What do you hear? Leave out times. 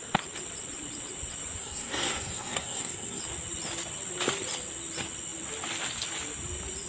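Steady high-pitched insect chorus, with scattered knocks and scrapes from a long wooden pole being levered into the soil to pry loose a stubborn pasak bumi root.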